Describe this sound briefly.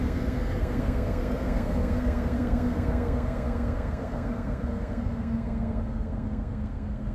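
Walt Disney World Mark VI monorail train running along its elevated beamway.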